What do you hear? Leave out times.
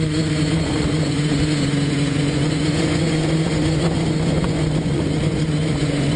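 Quadcopter's electric motors and propellers whining steadily, heard from the camera mounted on the craft.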